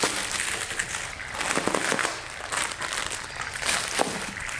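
Paper towels and plastic wrapping being crumpled and rustled while wiping up a wet mess, an irregular run of crinkling and crackling.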